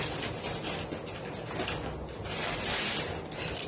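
A small plastic food packet handled in the hands, giving a few short, light crinkles and rustles over a quiet room.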